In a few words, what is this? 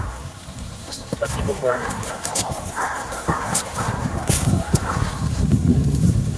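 dog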